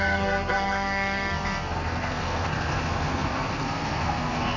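A truck horn held in one steady blast, stopping about two seconds in, with a short pulsing higher tone over it near the start. A steady low engine rumble runs underneath.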